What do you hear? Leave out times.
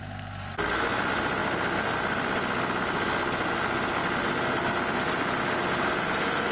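Vehicle engine running steadily.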